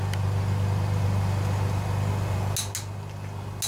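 A few sharp metal clicks from a hand tool working the rocker-arm set screw of a Briggs & Stratton Intek OHV engine's valve train, two close together past the middle and one more near the end, over a steady low hum that drops off partway through.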